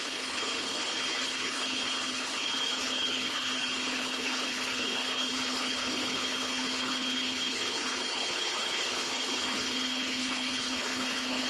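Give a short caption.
Kärcher electric pressure washer running steadily, its motor humming under the hiss of the water jet as soap solution is sprayed from the lance.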